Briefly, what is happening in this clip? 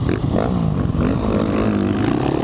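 Motocross bike engine heard from on board, revving up and dropping back again and again as the throttle is worked through turns and jumps.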